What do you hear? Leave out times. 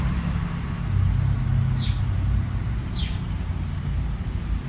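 Steady low outdoor rumble.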